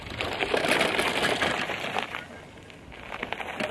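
Power wheelchair rolling over loose gravel: its solid rubber tires crunch and pop over stones with a dense clatter. The crunching eases for a moment about three seconds in, then picks up again.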